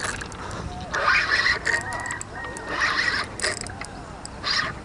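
Fishing reel being wound in four short bursts.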